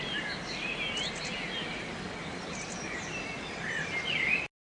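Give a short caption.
A chorus of many small birds chirping and twittering over a faint steady hiss, swelling and easing in waves.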